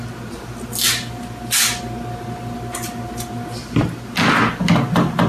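Two short rips of tape being pulled off a roll, then a sharp knock and a burst of rustling and quick clicks as tape and tools are handled on the laminate countertop.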